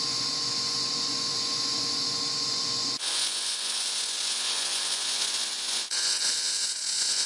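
Welding arcs from a Lincoln Power MIG 210 MP, three processes in turn with abrupt cuts between them. First a lift-arc TIG arc on stainless round stock, a steady hiss with a faint hum. Then a spattering MIG arc from about three and a half seconds in, and a stick-welding arc for the last few seconds, both louder and rougher.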